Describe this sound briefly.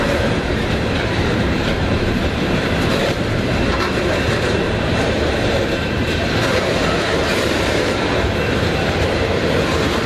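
BNSF ballast train's hopper cars rolling past, a steady noise of steel wheels on jointed rail.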